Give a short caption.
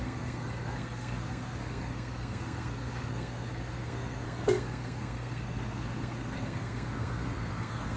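Steady low hum of commercial kitchen equipment under a soft hiss of food frying on a flat-top griddle. A few sharp clicks of metal tongs and spatula on the griddle plate break through.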